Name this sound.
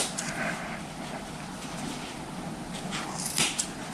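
scissors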